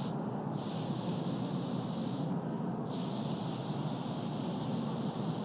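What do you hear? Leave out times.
Air hissing through a Bark Art blow pen blown by mouth, spraying marker colour onto the hair.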